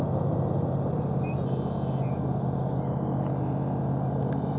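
Steady low drone of a boat engine running at an even pitch, with a few faint ticks of handling near the end.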